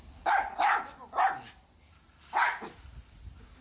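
Schnauzer barking: three sharp barks in quick succession, then one more about two and a half seconds in.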